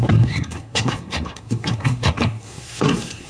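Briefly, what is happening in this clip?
Steel driveshaft half being handled and fitted into the transmission, with scattered metal-on-metal clinks, knocks and scrapes against the car's underside.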